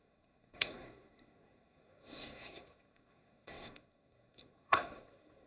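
Stainless steel camping cups knocking sharply onto a table twice, about half a second in and again about four and a half seconds in, each with a brief metallic ring. Between the knocks come two short rustling noises from handling the tableware.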